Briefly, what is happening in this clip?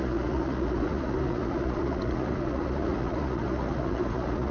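Steady cabin noise inside a Boeing 737 MAX 8 airliner in flight: an unbroken low drone of engines and airflow with a steady hum running through it.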